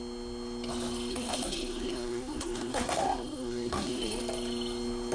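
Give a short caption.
Henderson Gen 3 powered case trimmer running with a steady motor hum while rifle brass cases are clamped in and trimmed.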